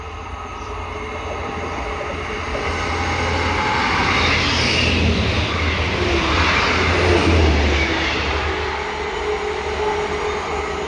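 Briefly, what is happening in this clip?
A train passing at speed.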